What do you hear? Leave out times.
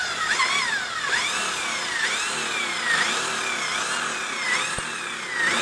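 Corded electric drill running with its bit pressed into a metal frame strip.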